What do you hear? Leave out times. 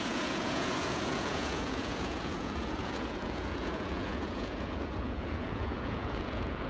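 Four fighter jets flying over in diamond formation, their engines giving a loud, steady jet roar.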